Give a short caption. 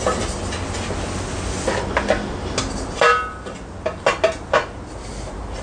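Fabricated metal battery box being handled and pushed against a motorcycle frame while it is test-fitted: irregular metallic clanks, knocks and scrapes, with a few sharper strikes.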